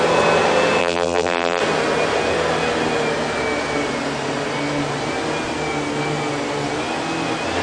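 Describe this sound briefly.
Kenmore Progressive canister vacuum running steadily, its power nozzle working back and forth over carpet.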